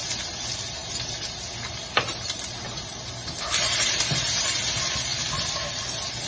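Chopped garlic sizzling in hot oil in a wok, with a sharp knock about two seconds in. From just before four seconds in, a slotted spatula stirs the garlic and scrapes against the pan, and the sound grows louder and busier.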